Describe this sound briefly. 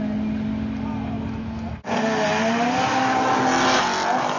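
Car engines accelerating hard down a drag strip, their pitch rising and falling through several runs that are cut together.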